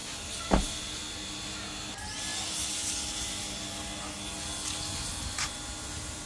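A car door shutting with one heavy thud about a second in, most likely the Toyota Fortuner's rear passenger door, over a steady low hum.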